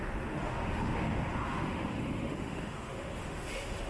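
A steady low rumble of vehicle noise, swelling a little about a second in and easing toward the end.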